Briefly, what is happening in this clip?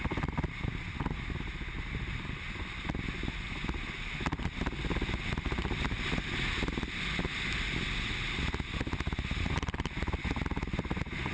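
Off-road vehicle driving fast over a rough dirt and gravel track: a steady, loud rumble of wind and wheels on dirt, with no clear engine note standing out.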